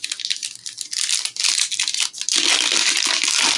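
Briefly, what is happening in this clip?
A foil Absolute Football trading-card pack wrapper being torn open and crinkled by hand.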